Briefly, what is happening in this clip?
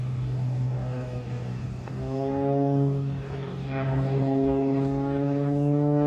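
Single-engine propeller stunt plane's engine and propeller droning loudly overhead during aerobatics, the pitch rising and falling several times as it climbs and turns through the maneuvers.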